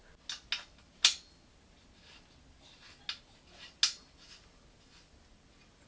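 A handful of short, sharp metal clicks and clinks from the crib's wire mattress-support frame being handled, the loudest about a second in and another about four seconds in.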